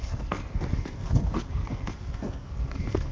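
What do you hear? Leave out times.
Footsteps of people walking.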